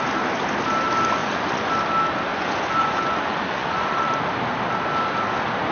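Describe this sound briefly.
Steady rush of road traffic.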